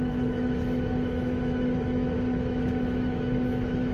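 Steady cabin noise inside a jet airliner on the ground: a constant hum over an even rumble.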